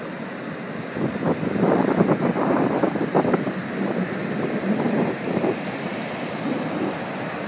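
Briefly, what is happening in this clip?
Ocean surf washing up onto the sand, mixed with gusts of wind buffeting the phone's microphone.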